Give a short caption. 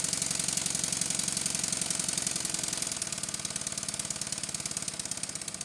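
Stuart 7A single-cylinder vertical model steam engine running on compressed air, with rapid regular exhaust beats.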